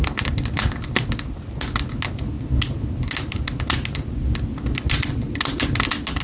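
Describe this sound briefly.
A smoky wood fire of split logs just catching, crackling with irregular sharp pops of differing loudness over a steady low rumble.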